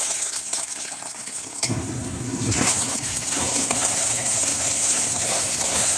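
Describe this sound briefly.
Zeny portable washing machine running its wash cycle, the motor humming and water churning and sloshing in the tub.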